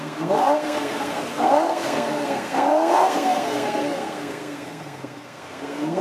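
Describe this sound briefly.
BMW E39 540i's 4.4-litre V8 revved through an exhaust with the two rear mufflers removed.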